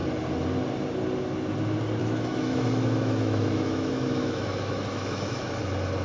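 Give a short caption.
Diesel engines of an articulated dump truck and a crawler bulldozer running under load as they shift spoil, the engine note rising and falling several times as the machines work.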